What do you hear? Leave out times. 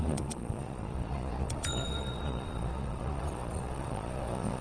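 Steady engine and road noise of a vehicle riding along a town street.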